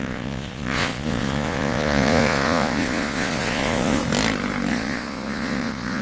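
Two enduro dirt bikes revving as they ride past, their engines swelling from about half a second in and loudest as the nearer bike goes by close.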